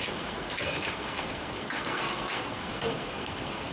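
Hands handling a home-made pedal-car wheel on a workbench: a few faint, scattered clicks and taps.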